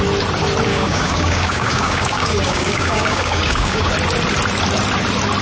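Water pouring and trickling from ornamental garden fountains: a stream falling from a wooden chute onto a water wheel, then water spilling over the bowls of a tiered fountain.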